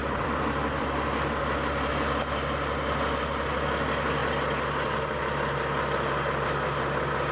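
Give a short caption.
Peterbilt semi truck's diesel engine idling steadily, heard close up.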